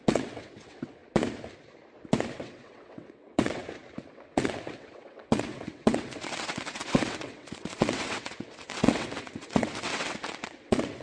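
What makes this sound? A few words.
fireworks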